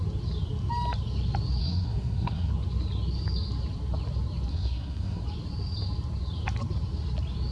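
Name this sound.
animal call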